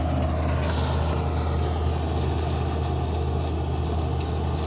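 Engine of vineyard harvest machinery running at a steady, even speed, a continuous low drone.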